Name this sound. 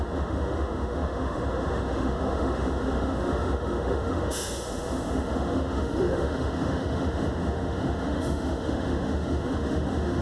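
diesel locomotive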